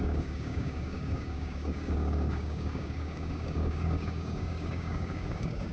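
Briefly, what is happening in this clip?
Motorcycle engine running while under way.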